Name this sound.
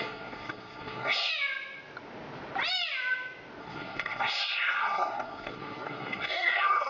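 parrot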